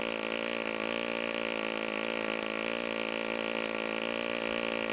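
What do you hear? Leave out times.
YS FZ63S four-stroke glow engine running unmuffled at high speed, turning an APC 11x7 propeller.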